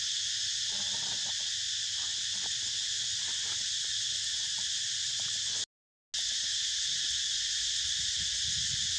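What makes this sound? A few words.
insects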